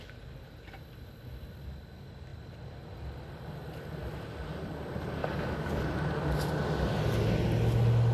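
Pickup truck crossing the railroad tracks and passing close by, its engine and tyre noise growing louder to a peak with a low drone near the end.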